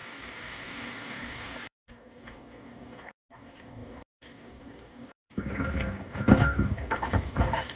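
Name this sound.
cooking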